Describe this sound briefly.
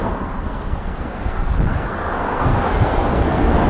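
Road traffic: three cars pass one after another on the road alongside, each a swell of tyre and engine noise that rises and fades, over a steady low rumble.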